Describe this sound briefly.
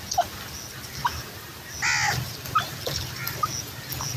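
Grey francolin giving soft, brief calls a few times, with faint scattered ticks and a low steady hum beneath.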